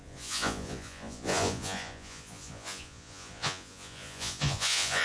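Front-loading washing machine that has failed to drain being opened and emptied: the door clunks open, then a few knocks and wet rustles as sodden laundry is pulled out, the loudest knock near the end.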